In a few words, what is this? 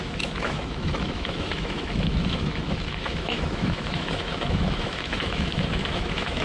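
wind noise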